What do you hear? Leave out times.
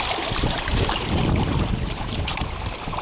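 Choppy lake water splashing and lapping at the shore, with wind gusting on the microphone in low rumbles a few times.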